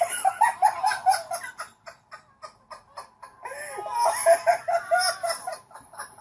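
A person laughing hard in two bouts of rapid, high-pitched ha-ha pulses, each about a second and a half long, with a pause between them.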